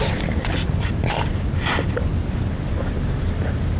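Steady high chirring of insects, with a few brief knocks about a second in and again near two seconds.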